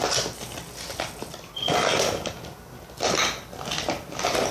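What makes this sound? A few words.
rustling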